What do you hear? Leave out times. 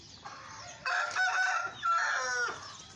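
Backyard chickens.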